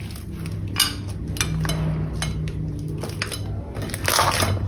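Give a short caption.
Slime and plastic piping bags being handled and mixed: scattered clicks, taps and crinkling.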